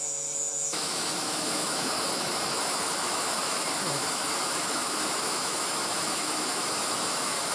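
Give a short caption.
DIY CNC router spindle running steadily with the cutter machining an aluminium plate, on a finishing pass that cuts through the thin floor of a pocket.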